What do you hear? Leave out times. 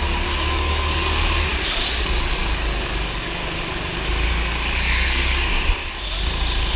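Racing kart heard onboard, its engine revving up and down through the corners over a heavy low rumble. Several brief high squeals come in along the way.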